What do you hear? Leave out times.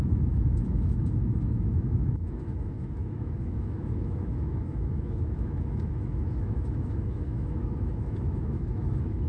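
Steady low rumble of a Boeing 737 airliner's jet engines and airflow heard inside the passenger cabin during the descent on final approach.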